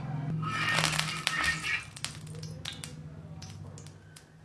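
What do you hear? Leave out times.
A silicone spatula scrapes and clatters across an oiled pan, spreading the oil.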